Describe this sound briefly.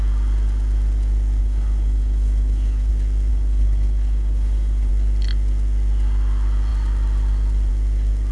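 Steady low electrical hum in the recording.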